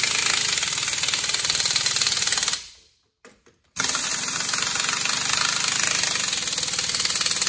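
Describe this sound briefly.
Pneumatic impact wrench hammering on a heavy truck's front wheel lug nuts. It starts with a few short bursts.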